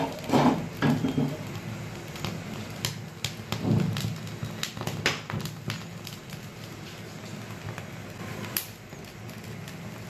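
Scattered sharp clicks and light knocks of a mutton trotter being handled over a stove flame, over a steady low hum.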